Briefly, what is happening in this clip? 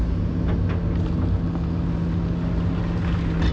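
Excavator's diesel engine and hydraulics running steadily under digging load, heard from inside the cab.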